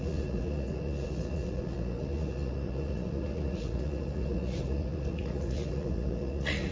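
Steady low room hum with no speech, broken by a few faint soft clicks, the clearest about six and a half seconds in.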